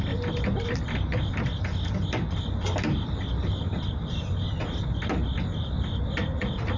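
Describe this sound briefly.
Crickets chirping in a steady, fast-pulsing high trill, with scattered sharp clicks and taps and a few short chirping calls.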